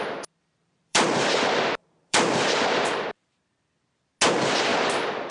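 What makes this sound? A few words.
rifle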